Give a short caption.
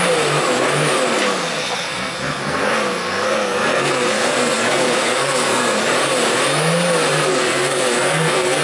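Toyota Land Cruiser 70's engine revving up and down again and again as it drives through deep mud.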